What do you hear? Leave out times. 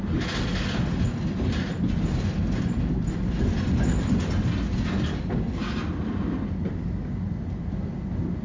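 Tatra T4D tram running on its rails, heard from inside the car: a steady low rumble.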